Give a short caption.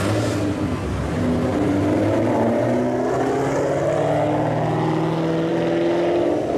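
Classic cars and vintage pickup trucks driving past one after another, each engine's note shifting as one car follows the next.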